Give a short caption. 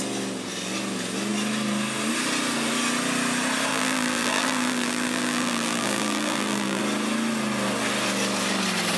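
Land Rover Discovery 1's 3.9-litre petrol engine revving hard under load as the truck works up a steep mud climb, the revs rising and falling as the driver feathers the throttle.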